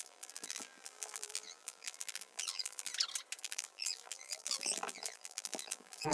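Light, scattered clicks and taps of a ping pong ball bouncing and skittering across wooden floorboards. About a second before the end comes a sudden, much louder thump that rings on as it fades.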